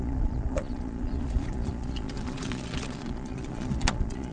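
Wind rumbling on the microphone aboard a small fishing boat over a steady low hum, with a few sharp clicks and taps as a just-caught crappie is handled and unhooked.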